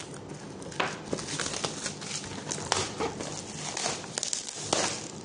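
Thin plastic shrink wrap crinkling and crackling irregularly as it is torn and peeled off a cardboard box. There is a sharp click near the end.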